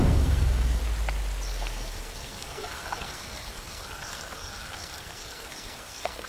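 Rushing mountain stream, a steady wash of water, opening with a deep low boom that fades away over about two seconds. Faint high chirps repeat evenly in the background.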